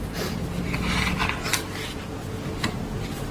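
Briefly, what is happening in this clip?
Pages of a sticker book being turned and pressed flat by hand: a string of short, faint paper flicks and rustles.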